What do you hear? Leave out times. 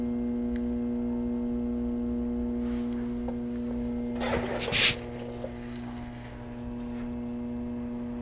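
Volkswagen B7 Passat's ABS pump motor running with a steady electric hum, switched on by a scan tool so the brakes can be bled through the ABS module.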